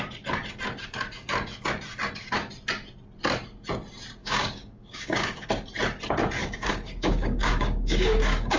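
Scissors snipping through two stacked sheets of paper, a quick run of short crunchy cuts several a second along a curved line, with the paper rustling as it is turned.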